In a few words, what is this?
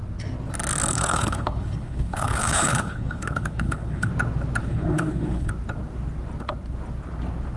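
ticking mechanism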